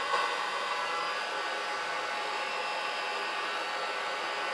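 Electric heat gun running steadily, a constant blowing whir with a faint fixed whine, used to melt and smooth beeswax on a leather parade shoe.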